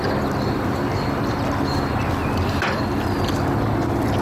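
Open-air ambience of wind and a steady low hum, broken by one sharp crack about two and a half seconds in.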